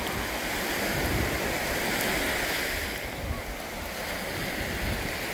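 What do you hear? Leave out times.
Small surf waves washing up and running back on a sandy beach, with wind buffeting the microphone.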